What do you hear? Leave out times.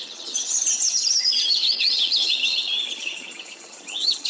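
A dense chorus of small birds chirping and twittering in rapid high calls, swelling and fading in waves.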